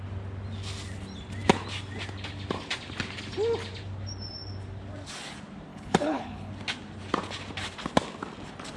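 Tennis ball struck back and forth by racquets in a rally, sharp pops with the loudest about one and a half seconds in and others farther off, mixed with footsteps on the court.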